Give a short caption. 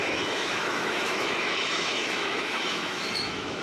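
Twin jet engines of a Boeing 737 cargo jet running at taxi power, a steady whine over a rushing roar that swells and eases slightly as the aircraft taxis and turns onto the runway.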